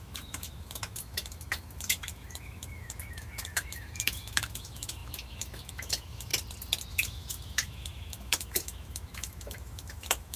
Soviet missile silo Viimsi, water drips
water drips from the roof of a former Soviet bunker in Viimsi near Tallinn
Harjumaa, Estonia, 17 May 2010, 21:04